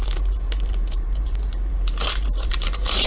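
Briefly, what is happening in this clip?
Foil wrapper of a trading-card pack being torn open and crinkled, in several short rustling bursts.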